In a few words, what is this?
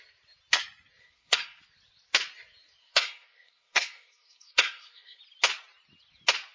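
hammer on wedge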